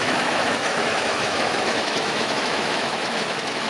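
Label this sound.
rain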